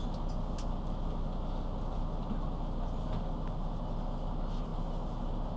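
Mercedes-Benz Citaro C2 city bus's rear-mounted engine idling at a stop, a steady low rumble with a few faint clicks over it.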